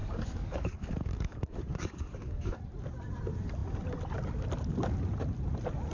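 Wind rumbling on an action-camera microphone over a paddleboard, with irregular splashing and lapping as the paddle dips into the water.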